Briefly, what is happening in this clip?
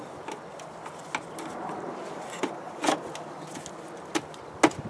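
Irregular clicks and knocks of hard plastic parts being handled as a pool cartridge filter's plastic manifold assembly is set onto the cartridge elements.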